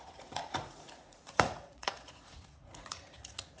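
A plastic ring binder being handled and opened on a stone worktop: plastic covers rustling, with several light clicks and knocks and one sharp, loud knock about one and a half seconds in.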